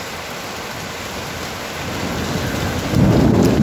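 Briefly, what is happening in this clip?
Thunder rumbling over steady rain.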